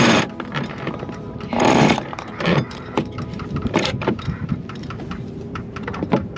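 Sailboat sheet winch ratcheting as the genoa sheet is hauled in to unfurl the genoa: two loud rapid runs of clicking near the start and about two seconds in, then scattered single clicks and knocks of the line and winch.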